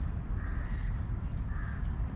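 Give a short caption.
Crow cawing several times over a steady low rumble of wind on the microphone.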